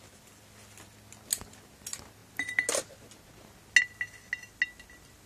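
Cables knocking against a glass jar of diesel as they are lifted out: scattered clicks, then a loud ringing clink about three and a half seconds in followed by three lighter clinks.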